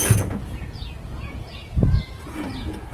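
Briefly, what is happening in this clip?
Socket ratchet tightening a seat mounting bolt.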